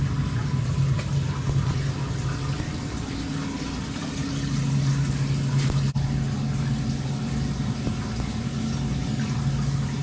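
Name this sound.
machine hum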